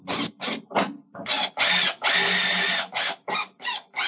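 Cordless drill/driver turning Phillips screws into the dryer's plastic door-switch mount, run in short pulses about three a second with one longer run about halfway through; the trigger is feathered so as not to over-tighten into plastic.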